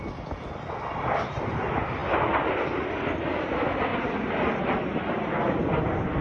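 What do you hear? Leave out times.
Jet engines of a formation of military jets flying an air show display, a loud steady roar that swells and fades as they pass, with a gliding whine in its pitch.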